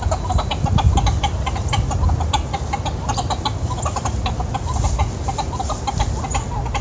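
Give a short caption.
Hens clucking softly and continuously as they forage, short repeated calls over a low rumble.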